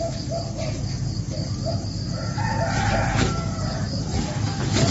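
A rooster crowing faintly, once, about halfway through, over a quiet background.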